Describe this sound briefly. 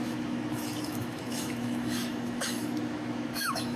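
Custard mixture being poured from a bowl through a plastic colander, splashing and dripping.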